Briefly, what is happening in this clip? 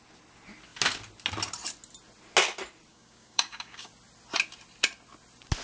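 Irregular sharp clicks, knocks and light rattles from hands working a BIC 960 turntable record changer: the record on the changer spindle and the front control buttons.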